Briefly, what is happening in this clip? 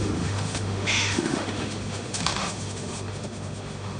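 Domestic cat meows.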